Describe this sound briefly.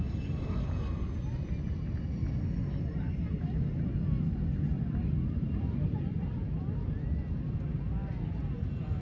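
US Navy Blue Angels F/A-18 jet taxiing, its turbofan engines giving a steady low rumble with a high, slowly falling whine. Indistinct crowd chatter runs underneath.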